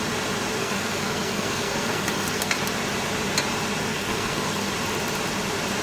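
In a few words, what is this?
fan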